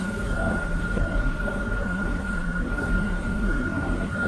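Hakone Tozan Railway Moha 1 electric car standing still, its onboard electrical equipment giving a steady hum with a constant high whine over a low rumble.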